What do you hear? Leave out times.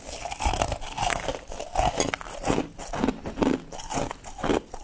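Ice being bitten and crunched between the teeth, a rapid, continuous run of sharp cracks as the pieces are chewed.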